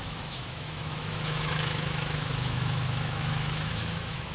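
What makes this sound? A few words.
vehicle engine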